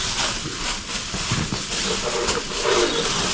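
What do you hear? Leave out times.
Thin clear plastic bags crinkling and rustling in the hands as pieces of raw goat meat are packed into them, with irregular crackles and a few sharper ticks.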